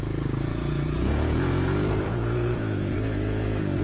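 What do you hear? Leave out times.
Dirt bike engine running loud and continuously while riding.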